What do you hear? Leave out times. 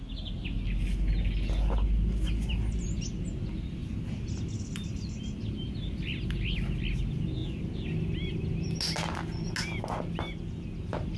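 Small birds chirp steadily in the background.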